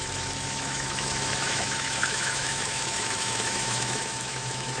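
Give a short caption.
Breaded chicken pieces deep-frying in hot oil in a fryer basket: a dense, steady sizzle with the oil bubbling.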